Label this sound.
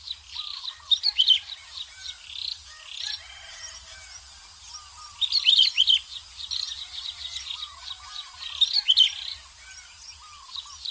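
birds and motor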